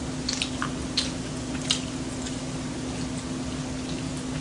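Close-up eating sounds: wet chewing and mouth smacks, with a few short sharp clicks in the first two seconds and another near the end, over a faint steady hum.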